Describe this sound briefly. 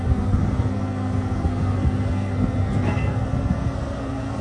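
Liebherr 974 Litronic crawler excavator's diesel engine running steadily as the machine crawls along a steel lowbed trailer deck.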